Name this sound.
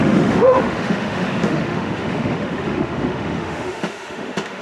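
diesel locomotive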